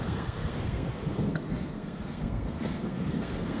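Wind buffeting the microphone, over waves breaking on the shore.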